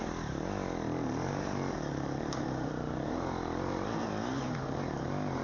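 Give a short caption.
Dirt bike engines revving on a steep, rocky climb, their pitch rising and falling unevenly with the throttle as the riders work their way up.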